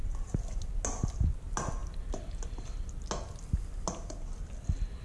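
A metal spoon stirring chopped tuna poke in a stainless steel mixing bowl, clinking and scraping against the bowl in irregular light clicks.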